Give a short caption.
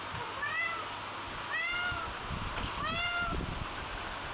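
Domestic cat meowing again and again.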